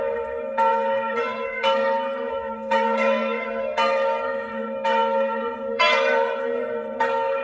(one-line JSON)
{"title": "Rue du Maréchal Foch, Brillon, France - Brillon (Nord) - église St-Armand", "date": "2021-03-15 14:00:00", "description": "Brillon (Nord)\néglise St-Armand\nVolée 2 cloches", "latitude": "50.44", "longitude": "3.33", "altitude": "20", "timezone": "Europe/Paris"}